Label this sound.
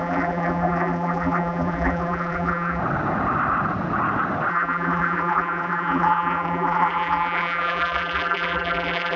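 jet aircraft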